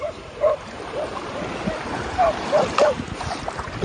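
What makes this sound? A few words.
dog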